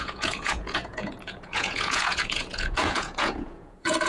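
Crinkling of a plastic instant-noodle packet as crushed raw noodles are shaken out of it onto a plate, in irregular crackly bursts. It breaks off briefly near the end.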